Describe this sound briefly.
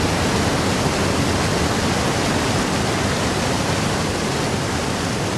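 A waterfall pouring down rock faces and over boulders.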